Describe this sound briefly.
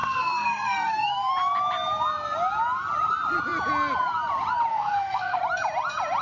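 Several fire truck sirens sounding together.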